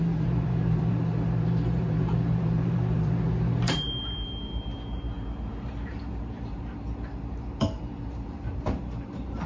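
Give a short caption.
Microwave oven: a sharp click as it is shut and started.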